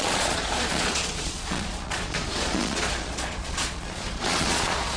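Crinkling and rustling of gift wrap and plastic bags being handled and torn open, with scattered short taps and clicks over a steady low room hum.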